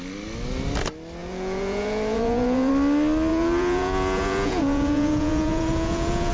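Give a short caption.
Motorcycle engine accelerating hard, its pitch climbing steadily in each gear.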